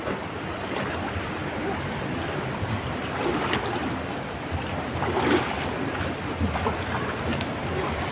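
Steady rushing of a stream in flood, with splashing as a person wades through knee-deep water.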